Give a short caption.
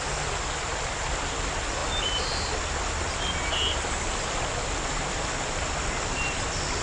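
Waterfall water rushing steadily.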